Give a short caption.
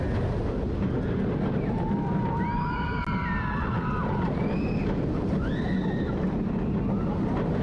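Steady wind rush and rumble of a launched steel roller coaster in full run.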